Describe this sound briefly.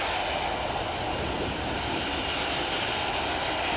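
Twin-engine jet airliner's engines at takeoff thrust, heard from behind as it rolls down the runway and lifts off: steady jet engine noise with no let-up.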